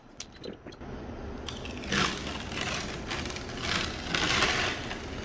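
Oramask 813 adhesive stencil film being peeled off painted plywood: a crackling, noisy peel that starts about one and a half seconds in and swells in several longer pulls.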